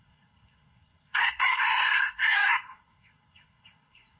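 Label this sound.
rooster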